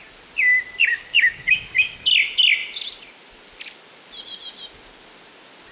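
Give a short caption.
Grey-backed thrush singing.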